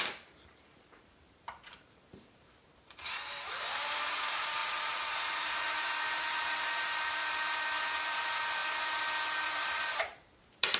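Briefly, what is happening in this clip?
Small power drill backing out long screws from an air pump's head.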